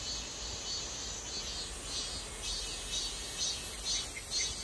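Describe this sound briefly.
Cicadas singing in persimmon trees.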